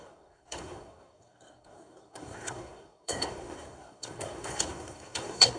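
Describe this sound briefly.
A person eating very spicy instant noodles with meatballs and bird's-eye chilli: irregular bursts of eating noises and gasping breaths from the chilli heat, with clinks of cutlery against the bowl.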